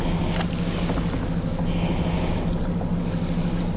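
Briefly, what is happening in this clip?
Electric trolling motor humming steadily as it holds the boat in place on anchor lock, with a few faint ticks.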